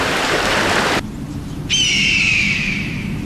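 Breath blown hard into a smouldering tinder bundle, a steady rushing hiss that cuts off about a second in. Then a single loud, descending bird cry fades out over about a second and a half.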